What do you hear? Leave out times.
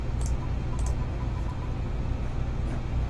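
Computer mouse clicking: about five single, sharp clicks spaced irregularly, over a faint steady low hum.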